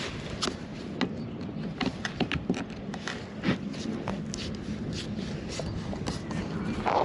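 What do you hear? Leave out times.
Irregular clicks, clinks and knocks of hand tools working on the anchor windlass's nuts and bolts.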